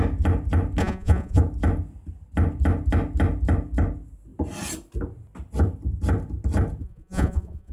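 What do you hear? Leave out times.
Kitchen knife chopping vegetables (turnip stems, garlic cloves, carrot) against a plastic cutting board: rapid, even strokes in long runs.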